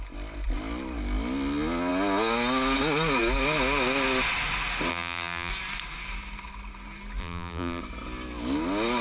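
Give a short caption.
Off-road motorcycle engine heard from the rider's helmet camera, revving up and easing off again and again as the throttle is worked, with about six climbs in pitch. Wind rumbles on the microphone underneath.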